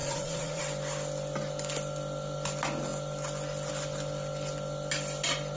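Steady electrical hum in a small kitchen, with a few faint clicks and knocks from a spatula and plate as the dosa is moved off the pan, the sharpest about two and a half seconds in.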